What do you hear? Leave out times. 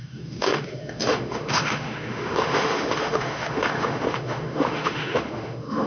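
Close-miked biting and chewing of hard-fried corn taco shell: sharp crunches.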